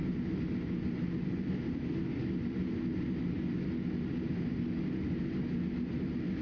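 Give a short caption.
Steady cabin hum of a Boeing 787-8 airliner taxiing, its engines at low power with a constant low drone and a light hiss over it.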